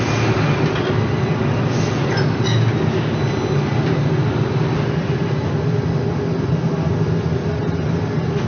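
Steady low hum of hot-forging plant machinery, with a short burst of hiss just after the start and another about one and a half seconds in, and a few faint clinks.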